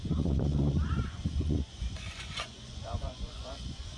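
Compost being raked and packed into a ring of clay roof tiles: dull scraping and knocking for the first two seconds, then a single sharp clack.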